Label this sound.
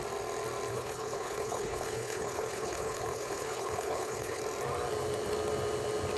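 stand mixer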